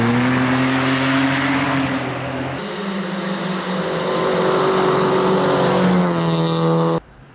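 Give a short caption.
Rally cars at full throttle on a gravel stage. The engines rev high and drop in steps through gear changes as each car passes.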